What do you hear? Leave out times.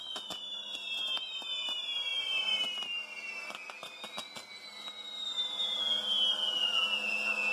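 Fireworks on a castillo, a tall pyrotechnic tower.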